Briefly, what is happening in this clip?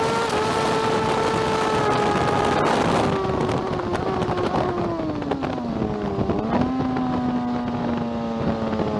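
2009 BMW S1000RR's inline-four engine at full race pace: revving up and upshifting a few times, pulling a long rising note down a straight.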